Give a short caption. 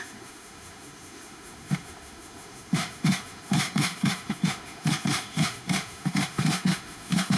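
Quail pecking grain off cardboard.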